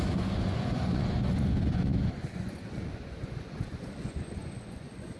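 Bus engine running close by, a low rumble mixed with wind buffeting the microphone; the rumble drops away suddenly about two and a half seconds in, leaving quieter street noise.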